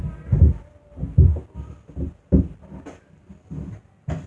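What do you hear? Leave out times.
A boy gulping down a drink of mixed dipping sauces: loud, irregular swallows with gasping breaths between them.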